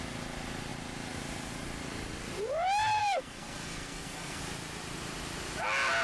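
Pressure washer running, its jet hissing as it sprays onto a bare shin. About two and a half seconds in, a short loud cry rises and falls in pitch, and near the end a louder, steady horn-like tone cuts in.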